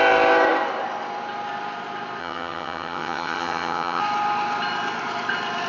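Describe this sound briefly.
CSX ES44AC diesel locomotive sounding its horn in the long-long-short-long grade-crossing signal as it approaches and passes, over the rising rumble of the train.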